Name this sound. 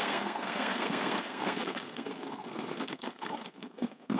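microphone rustle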